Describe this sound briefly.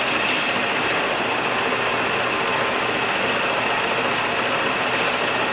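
Hwacheon HL-460 geared-head engine lathe running under power: a steady mechanical whir from its headstock gear train and 7.5 hp drive motor.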